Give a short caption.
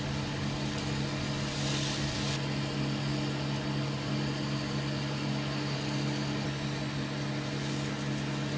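Vehicle engine idling with a steady low hum.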